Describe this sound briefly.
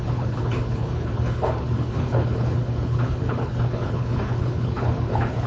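LG DLE7300WE electric clothes dryer running, its drum tumbling a load of bed linens: a steady low hum with irregular light ticks and taps as the laundry falls.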